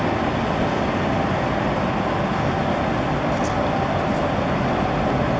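Steady drone of a boat's engine with water rushing along the hull, mixed with wind.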